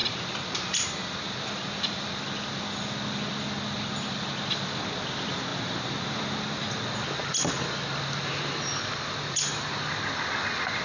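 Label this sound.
birds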